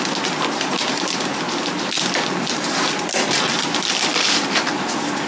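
Thin clear plastic bag crinkling and rustling as it is cut open and a plastic model-kit sprue is slid out, with scattered sharp crackles, the loudest about halfway through.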